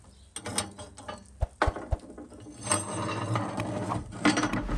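Metal tongs scraping and clanking against the concentric iron rings of a wood-fired stove top as the rings are lifted off to open the firebox: a run of clanks and scrapes, busiest and loudest in the second half.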